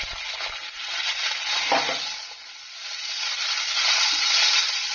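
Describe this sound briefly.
Whole lovi-lovi (scramberry) fruits sizzling in hot oil with fenugreek and curry leaves, just added to the pan.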